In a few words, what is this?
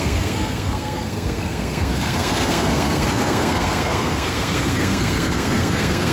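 ocean waves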